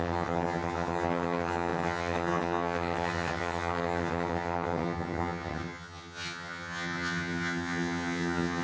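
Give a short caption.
A small motorcycle's engine running as the bike is ridden at low speed.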